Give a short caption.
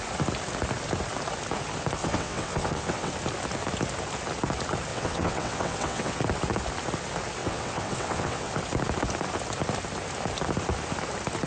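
Heavy rain falling steadily, with many sharp individual drop hits close by.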